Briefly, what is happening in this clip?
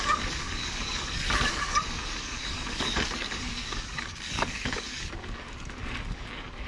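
Mountain bike riding over a rocky jeep trail: a steady rumble of wind on the microphone mixed with tyre and bike rattle noise.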